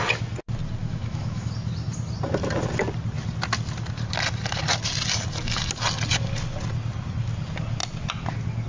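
A thin stream of liquid poured into a metal pot of milky liquid, with a trickling, splashing hiss and a few sharp metallic clicks of the ladle against the pot, over a steady low hum.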